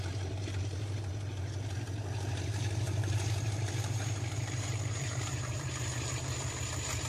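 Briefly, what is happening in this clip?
Chinese diesel locomotive approaching and passing at speed.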